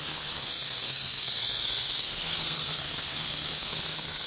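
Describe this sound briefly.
U818A-1 quadcopter's electric motors and propellers whining as heard from its onboard camera, a loud high whine that wavers up and down in pitch with the throttle and dips a couple of times, over a steady hiss.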